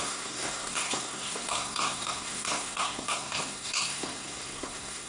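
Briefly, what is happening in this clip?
Ground masala paste sizzling as it goes into hot oil in a pot, with a metal spoon clicking and scraping against the bowl and the pot. The sizzle slowly dies down as the paste settles.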